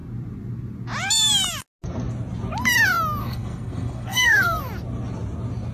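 Young kittens mewing: four high, thin mews, each rising then falling in pitch. The last three come about a second and a half apart.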